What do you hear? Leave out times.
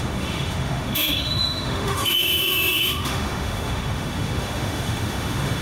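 Steady street traffic hum with vehicle horns.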